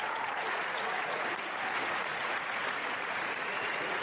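Tennis crowd applauding a point: dense, steady clapping from many spectators, with a few voices calling out over it.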